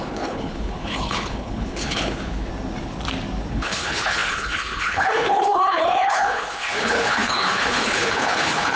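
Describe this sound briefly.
Preserved mustard greens (yancai) and green chilies stir-frying in a hot wok.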